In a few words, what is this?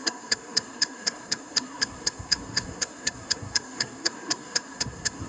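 ticking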